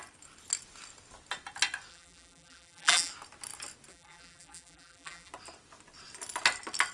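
Irregular light clanks and taps of a metal muffin pan on a plastic high-chair tray as a baby handles it and knocks a plastic toy ball against it, with one louder knock about three seconds in and a quick run of taps near the end.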